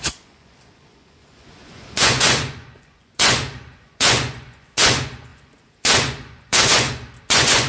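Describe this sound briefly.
Shots from an AR-57, an AR-15 firing 5.7x28mm, with sharp reports ringing in an indoor range booth.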